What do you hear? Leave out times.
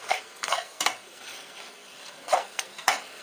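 Chicken pieces with green chillies frying and sizzling steadily in a pan as they are stirred, with irregular sharp scrapes and knocks of the stirring utensil against the pan.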